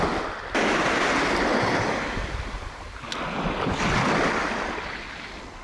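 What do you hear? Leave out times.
Small waves breaking and washing up a shallow beach.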